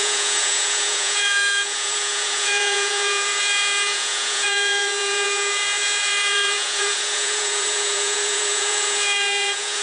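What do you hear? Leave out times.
DeWalt router running at full speed with a steady high whine, its bit biting into oak in several stretches of louder cutting noise. It is routing the lower half of a rounded corner on a 1.25-inch-thick oak tabletop, following the already-routed upper half as its guide.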